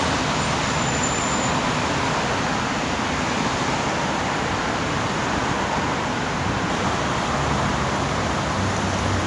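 Steady city road traffic: an even wash of passing vehicles and tyre noise with a low rumble underneath.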